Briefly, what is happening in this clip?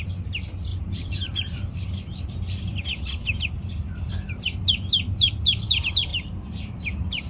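Newly hatched ducklings peeping in quick runs of high chirps, with an occasional single rising peep, over a steady low hum.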